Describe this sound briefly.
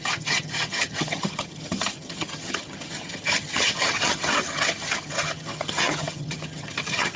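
A knife cutting and tearing open a yellow mailer envelope.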